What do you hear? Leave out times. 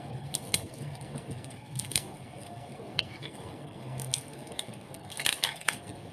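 Freshly fried thattai, crisp rice-flour crackers, cracking and crumbling as they are broken apart by hand.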